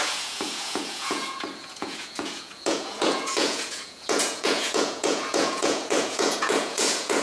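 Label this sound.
tapping tool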